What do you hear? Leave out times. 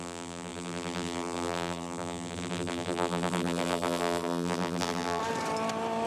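Rally car engine revving hard and working through the gears on a gravel special stage.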